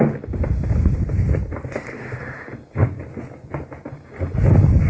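Clear plastic blister packaging and its cardboard backing crinkling and scraping as fingers pry them apart, in irregular rustles and small clicks, loudest near the end.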